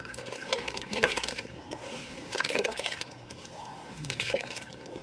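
Wet, washed rice tipped from a steel bowl into a pot of water and pushed in by hand, splashing and sloshing in three or four short bursts.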